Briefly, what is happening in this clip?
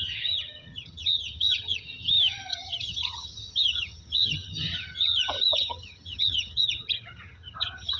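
Poultry and birds calling: a steady stream of quick, high chirps.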